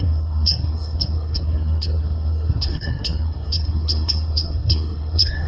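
Red squirrel barking: a run of short, sharp barks, about two or three a second and unevenly spaced, over a steady high-pitched hum.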